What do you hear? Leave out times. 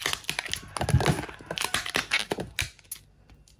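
Latex twisting balloons rubbing and squeaking as they are handled and twisted, in irregular bursts with short pauses between them.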